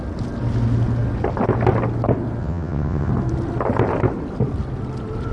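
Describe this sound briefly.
Aerial firework shells bursting overhead.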